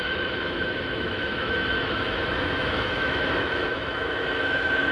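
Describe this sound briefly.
Airbus A320 airliner's jet engines at takeoff thrust: a loud, steady roar with a high whine as it runs down the runway, lifts off and climbs out.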